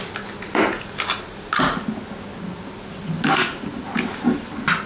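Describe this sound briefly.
Hands unwrapping a roll of 35 mm film and loading it into a Voigtländer Vitoret camera.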